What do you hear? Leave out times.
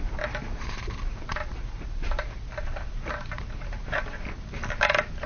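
Someone walking with a handheld camera through a door.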